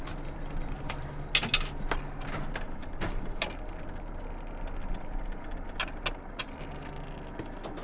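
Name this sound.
boat engine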